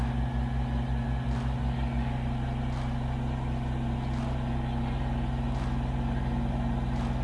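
Kubota BX23s compact tractor's three-cylinder diesel engine running at a steady speed while it drives the backhoe hydraulics, with a few faint clicks as the trenching bucket digs.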